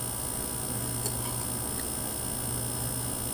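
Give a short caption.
Steady low hum and hiss of background noise, broken by a few short sharp clicks.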